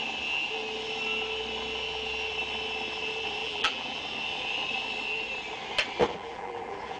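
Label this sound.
RC helicopter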